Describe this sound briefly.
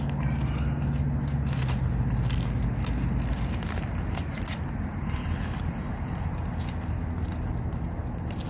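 Pomeranian puppies chewing and tugging at dry grass and fallen leaves: scattered crackles and rustles over a low, steady rumble.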